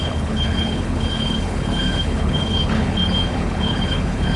Xingzhu St., East Dist., Hsinchu City - Close to the rails
Traffic sound, Train traveling through, Construction sound
Zoom H2n MS+XY